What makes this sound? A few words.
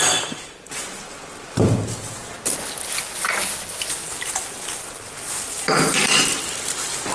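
metal parts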